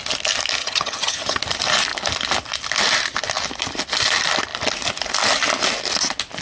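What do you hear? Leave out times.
Foil wrapper of a Panini Black Gold trading-card pack being torn open and crinkled by hand: a continuous run of sharp, irregular crackles and crinkles.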